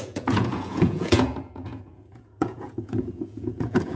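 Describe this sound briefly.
A drinking glass knocking and scraping against plastic containers as flour is scooped from a bin and tipped into a plastic basin, in several bursts of clatter, over a steady low hum.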